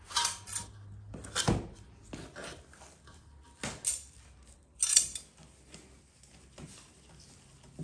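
Hands shaping bread dough on a floured wooden board: irregular soft knocks, pats and brushing scrapes of hands and dough against the wood, the loudest brushing scrape about five seconds in.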